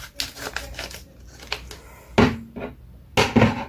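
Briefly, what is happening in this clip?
Black plastic blind bag crinkling as it is handled and cut open with scissors.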